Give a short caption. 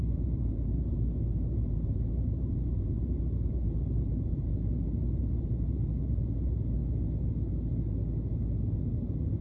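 Steady low rumble of cabin noise inside a Boeing 737-900ER in flight, from its CFM56-7B engines and the air rushing past the fuselage.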